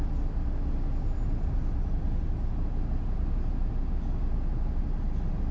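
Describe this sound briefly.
Steady engine and road rumble inside a city bus, heard from the back seat.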